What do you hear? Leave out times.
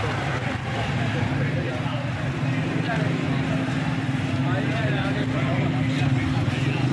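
Busy street traffic of motorcycles and auto-rickshaws, their engines running in a steady drone under the chatter of passing people.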